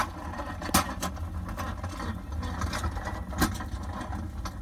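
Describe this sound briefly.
Hand truck wheels rolling over a concrete sidewalk.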